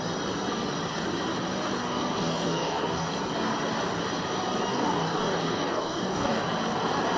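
Steady hiss of an indoor swimming-pool hall: ventilation and water noise.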